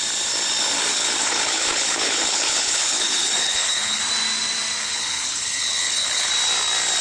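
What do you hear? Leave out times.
Falcon 3D RC helicopter's electric motor and rotor spooling up.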